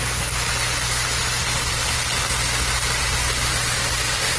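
Sliced vegetables (broccoli, zucchini, squash, onion and mushrooms) sautéing in oil in a nonstick frying pan: a steady, even sizzle.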